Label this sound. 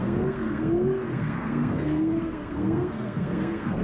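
car burnout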